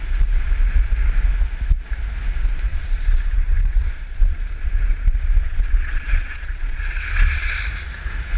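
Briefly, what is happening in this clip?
Heavy wind buffeting on the microphone while moving down a ski slope, over a steady hiss of sliding on snow.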